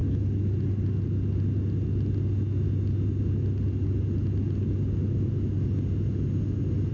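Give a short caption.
Cabin drone of an ATR turboprop airliner in flight: its propellers and engines make a steady low hum under a constant rushing noise.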